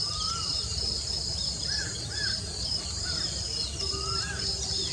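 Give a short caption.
Outdoor grassland ambience: a steady high-pitched chirring of insects, with scattered short chirps and whistled calls of small birds over a low background rumble.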